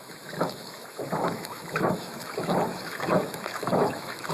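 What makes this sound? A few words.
kayak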